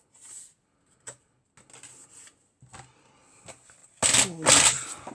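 Cardstock being handled on a paper trimmer: a few soft taps and rustles, then a loud scraping rustle of paper just under a second long, about three and a half seconds in.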